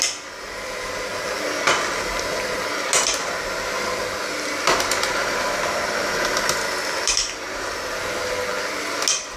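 Electric hand mixer running steadily, its beaters whirring through a thick mixture in a stainless steel bowl. About six sharp clinks, a second or two apart, come as the beaters knock against the side of the metal bowl.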